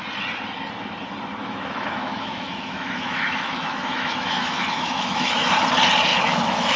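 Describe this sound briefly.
LMS Black Five 4-6-0 steam locomotive running light at speed.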